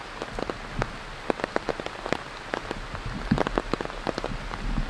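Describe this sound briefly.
Steady rain, with many individual drops striking a surface as sharp clicks.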